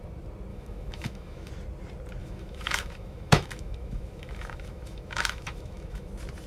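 Hands kneading and pressing soft modelling clay on a table: a few short scuffs and rustles, with one sharp tap about three and a half seconds in, over a steady low hum.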